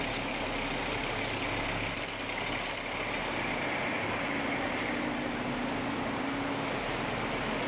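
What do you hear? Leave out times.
Diesel fire engines and a ladder truck passing slowly one after another, their engines running steadily, with short sharp hisses of air brakes among them.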